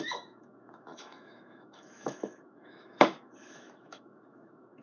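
Handling noise from a paper poster on a carpeted floor: a few short taps and knocks spread through the moment, the loudest a little past three seconds in.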